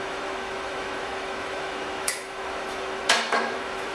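Steady hum of a Kemppi MIG welder idling with its fan running, broken by three short sharp noises that fade quickly: one about two seconds in and two close together about three seconds in.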